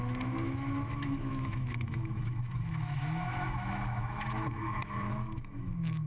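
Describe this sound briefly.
Honda S2000's four-cylinder engine running hard through an autocross course, heard in the open cockpit, its pitch rising and falling with the throttle, over wind rushing past the open top.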